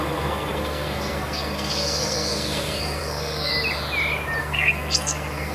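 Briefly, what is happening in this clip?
Several songbirds chirping and singing in the background, a dense run of short, quick notes, over a steady low hum.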